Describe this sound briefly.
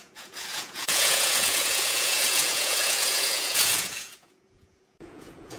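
Cordless drill boring through a thin-walled steel square tube.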